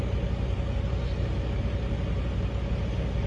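An engine idling steadily, a constant low drone with a faint steady higher tone over it.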